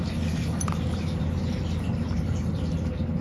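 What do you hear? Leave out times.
A cat crunching the last pieces of dry kibble and nosing and licking a ceramic bowl.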